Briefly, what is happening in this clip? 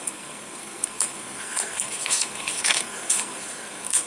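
Irregular little clicks and crinkles of paper and peel-off backing handled by fingers: small foam adhesive dimensionals being peeled and pressed onto card pieces.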